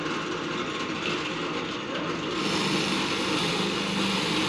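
Drill press motor running steadily; about two and a half seconds in, a louder hiss joins as the bit is fed down and bores into wood.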